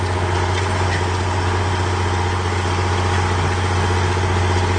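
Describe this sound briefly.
John Deere 7020 four-wheel-drive tractor's six-cylinder diesel running steadily under load as it pulls a tandem disk.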